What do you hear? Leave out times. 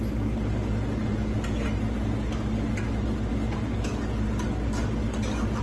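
Chicken feet frying in a wok, a steady hiss over a low hum, with scattered light clicks and taps of a metal spoon stirring rice in a metal pot.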